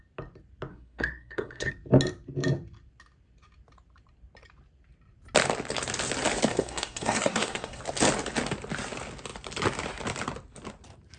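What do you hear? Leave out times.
A crinkly chip bag being handled and opened: a few sharp rustles.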